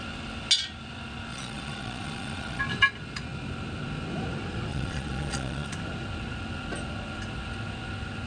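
Two light metallic clicks, about half a second in and again about two and a half seconds in, as a dial caliper is set against an aluminium engine crankcase, over a steady low rumble.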